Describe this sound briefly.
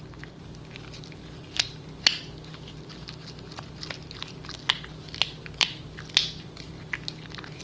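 Pembroke Welsh Corgi gnawing on a hard dried beef pizzle (bully) stick: irregular sharp crunches and clicks of teeth on the chew, with a steady low hum underneath.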